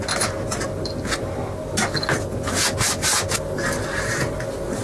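A hand rubbing and brushing across a work mat, with a few light taps of small objects set down, then a quick run of about five short swishes about two seconds in. A faint steady hum sits underneath.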